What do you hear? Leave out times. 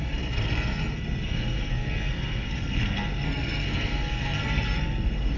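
Steady low rumble of road and engine noise heard from inside a car driving through a road tunnel. It is even throughout, with small swells in loudness.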